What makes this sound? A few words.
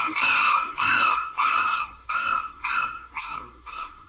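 animal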